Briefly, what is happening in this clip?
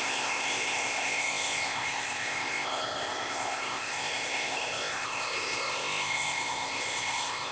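Small hand-held hair dryer blowing steadily with a faint whine, pushing wet acrylic paint across a canvas in a Dutch pour.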